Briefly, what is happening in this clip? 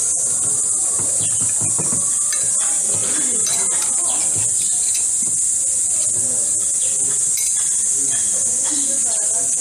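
Steady shrill drone of insects, with a few sharp knocks over it.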